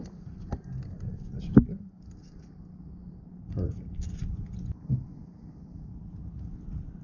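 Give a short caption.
Small parts being handled on a workbench: scattered clicks and knocks, a few of them sharp and loud, over a low background rumble.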